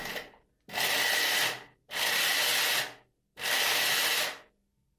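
Electric hand blender with its chopper attachment, run in pulses to chop onion: a brief short run, then three runs of about a second each with a steady high whine, the motor stopping between them.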